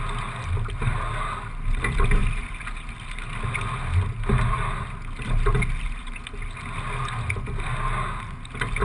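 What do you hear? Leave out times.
Single racing scull being rowed at a steady low stroke rate of about 17–18 strokes a minute. Water washes along the hull.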